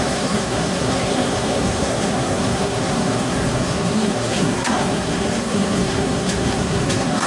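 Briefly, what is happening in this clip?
Steady mechanical hum of pressroom machinery running, with a few even tones under a wash of noise.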